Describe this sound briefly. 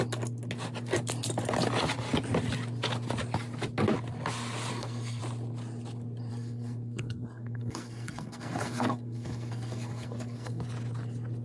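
Cardboard gift box and its packaging being handled during an unboxing.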